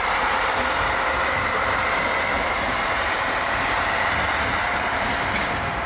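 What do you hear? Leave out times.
SNCF X 73500 diesel railcar running slowly past, its engine giving a steady drone with faint whining tones that drift slightly in pitch.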